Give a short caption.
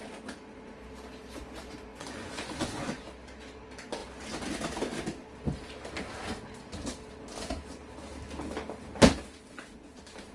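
A large taped cardboard box being opened by hand: a box cutter slitting packing tape, cardboard flaps scraping and rustling as they are pulled open, and irregular clicks and handling noises.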